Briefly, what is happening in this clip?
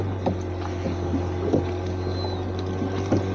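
Boat engine running with a steady low hum, with a few short knocks scattered through it.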